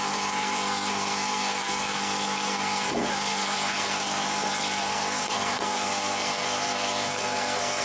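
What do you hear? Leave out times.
Aquarium pump humming steadily over the sound of moving water.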